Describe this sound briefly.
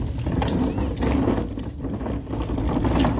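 Garbage truck engine running, a steady low rumble and hum, with a few short knocks.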